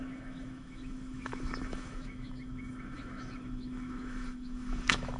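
Birds calling across a marsh: many faint, short chirps and calls over a steady low hum, with one louder, sharp call about five seconds in.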